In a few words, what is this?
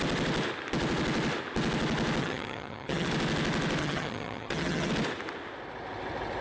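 machine gun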